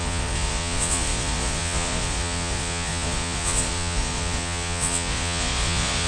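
Computer mouse clicking, three quick double clicks about a second and a half, three and a half and five seconds in, over a steady microphone hiss.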